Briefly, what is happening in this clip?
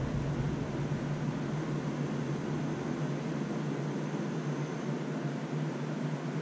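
Steady mechanical hum with no rhythm.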